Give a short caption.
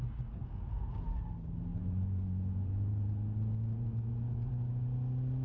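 Volkswagen Polo GTI's 1.8-litre turbocharged four-cylinder engine heard from inside the car under hard acceleration.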